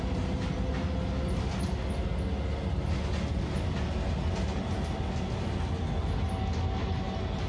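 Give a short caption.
Inside an Irisbus Cityclass CNG city bus under way: steady low engine and road rumble with a whine that rises and falls in pitch, and scattered rattles from the body and fittings.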